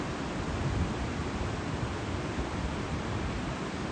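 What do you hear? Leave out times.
Caspian Sea surf washing on the shore: a steady rush of noise with a fluctuating low rumble.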